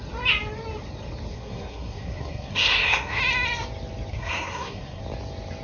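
Domestic cat meowing three times: a short call about half a second in, a longer, louder one around three seconds, and a shorter one near five seconds.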